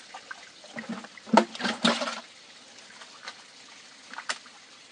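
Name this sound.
water splashing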